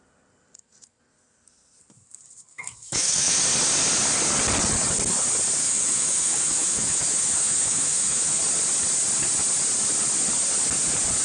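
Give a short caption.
Jigsaw with a fine-toothed bimetal blade cutting 6 mm steel plate.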